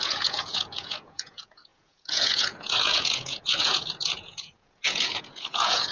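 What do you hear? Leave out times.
Plastic shopping bag crinkling and rustling in irregular bursts as a cardboard shoe box is worked out of it, with short silent gaps between the bursts.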